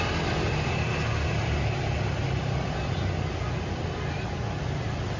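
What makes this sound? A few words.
traffic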